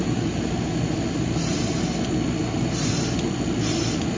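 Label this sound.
airbrush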